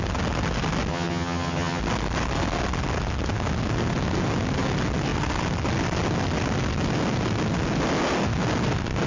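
Sport motorcycle running at speed on track, its engine buried under heavy wind rushing over the onboard microphone.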